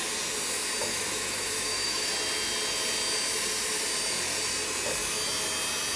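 Small bench polishing motor running with a steady hum while a watch part is finished on its wheel.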